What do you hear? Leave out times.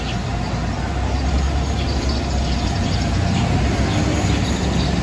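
Outdoor ambience of birds chirping faintly among trees, with short scattered calls, over a low steady rumble.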